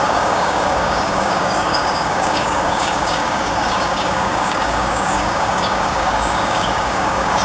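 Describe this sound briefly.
Small garden birds at feeders giving scattered short, high chirps and calls over steady background noise.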